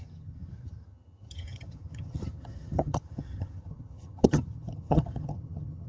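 A floor jack being worked under a motorcycle's frame: a few irregular sharp metal clicks and knocks over a low background hum, the loudest a little under four and a half seconds in.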